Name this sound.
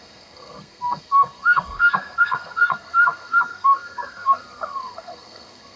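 elk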